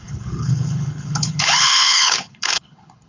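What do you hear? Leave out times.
Cordless drill running in the four clutch-spring bolts of a Yamaha Sniper 150's clutch pressure plate.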